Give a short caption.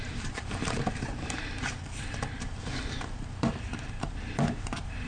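Cardboard retail box being picked open by hand: faint tearing and crinkling of card and packaging, with scattered sharp clicks and taps.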